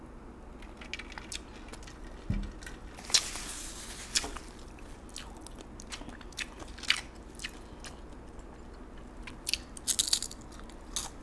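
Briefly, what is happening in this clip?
A person chewing close to the microphone, with crunches and wet mouth clicks, eating a breakfast of fried dried fish (danggit), beef tapa and rice.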